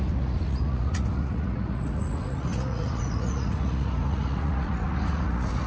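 Steady low hum of distant city traffic, with one vehicle heard rising and fading over a few seconds and a sharp click about a second in.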